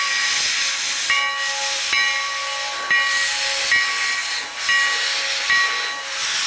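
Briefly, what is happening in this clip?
Sierra Railway No. 3, a 4-6-0 steam locomotive, hissing steam as it moves slowly past.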